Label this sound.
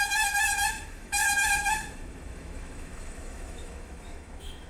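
horn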